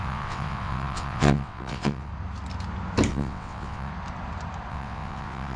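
Aluminum pickup tailgate on a Ford Super Duty being unlatched and lowered: a sharp latch click about one and a half seconds in, then clunks as the tailgate swings down and stops on its supports about a second and a half later, over a steady low hum.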